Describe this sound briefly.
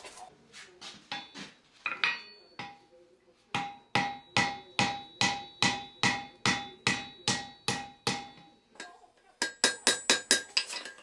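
Blacksmith's hand hammer striking hot steel on an anvil, each blow ringing. After a spell of lighter, scattered knocks.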